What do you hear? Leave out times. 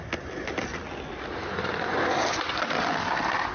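Skateboard urethane wheels rolling over a concrete walkway, with many sharp clacks along the way.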